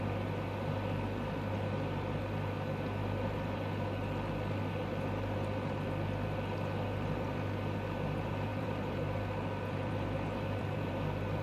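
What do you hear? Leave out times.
Steady low hum of a small machine, unchanging in pitch and level.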